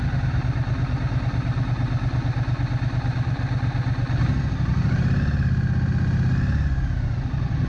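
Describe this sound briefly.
Triumph Bonneville Street Twin's 900 cc parallel-twin engine running under way at town speed, its pitch rising and falling several times with the throttle.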